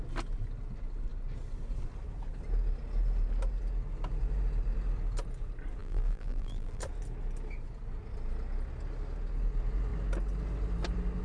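Truck engine running as it drives slowly over rough dirt ground, heard from inside the cab, with a steady low rumble and scattered knocks and rattles from the bumps.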